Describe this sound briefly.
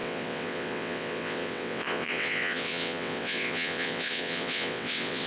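Kitchen clatter.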